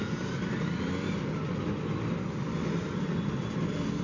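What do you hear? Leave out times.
A procession of vintage Vespa and Lambretta scooters riding past one after another, their small two-stroke engines running and revving in a steady overlapping stream.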